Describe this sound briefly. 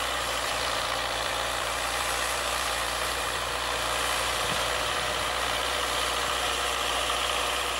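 John Deere 6110M tractor's four-cylinder diesel engine working steadily under load while pulling a four-furrow mouldboard plough through the soil.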